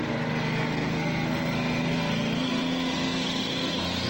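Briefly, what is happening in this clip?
Diesel semi-truck engine pulling hard under full load against a weight-transfer sled.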